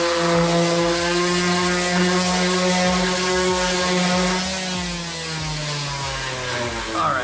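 Electric random orbital sander running steadily while sanding dried wood filler on MDF, a humming motor tone over a gritty hiss. About four and a half seconds in its pitch falls and it gets quieter.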